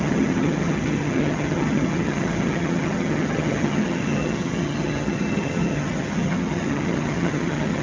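Inside the car of a moving Oka (81-760/761) metro train: a steady rumble of the wheels on the track. A faint high whine comes in about halfway through, and a sudden high hiss starts a second before the end.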